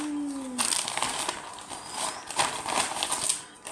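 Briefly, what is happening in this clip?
Brown paper packaging rustling and crinkling in irregular bursts as it is handled and unwrapped by hand.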